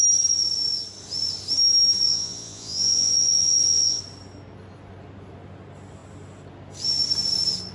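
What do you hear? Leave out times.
Wilesco model steam traction engine's steam whistle blown over and over in short and long high, steady toots.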